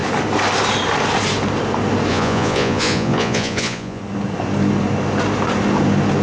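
Clatter and knocks of handling on a stainless steel work table, then a steady low mechanical hum from about halfway in.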